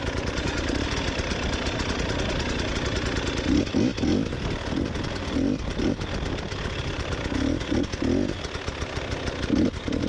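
A 300 cc two-stroke enduro motorcycle being ridden, its engine running continuously with repeated surges of throttle, the strongest about three and a half, five and a half and seven and a half seconds in.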